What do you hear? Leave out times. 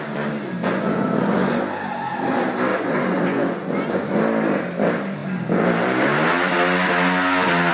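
KTM Duke single-cylinder motorcycle engine held at high revs during a burnout.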